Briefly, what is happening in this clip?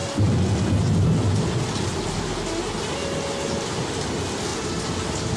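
Steady heavy rain with two rolls of thunder.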